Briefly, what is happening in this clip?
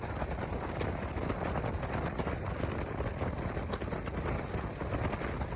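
Passenger train running at speed, heard from on board: a loud, steady rumble and rush of wheels on rail and passing air.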